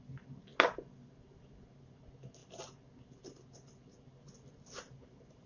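A metal teaspoon scraping the seeds out of zucchini spears on a plastic cutting board: short scrapes and clicks a second or two apart, the sharpest about half a second in.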